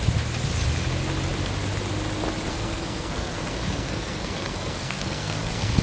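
Steady hiss of rain and runoff water on wet ground, with a low rumble underneath.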